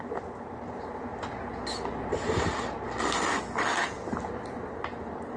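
Foil drink pouch with a straw being handled, giving two short, noisy crinkling bursts near the middle along with a few faint clicks.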